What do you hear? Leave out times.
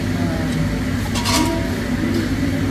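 Jalebis frying in hot oil in an iron kadai over a gas burner.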